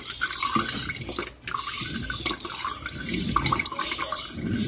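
Blended rice-and-water mixture pouring and draining through a mesh strainer into a plastic container, with irregular splashing and dripping, and a metal spoon stirring and scraping in the strainer.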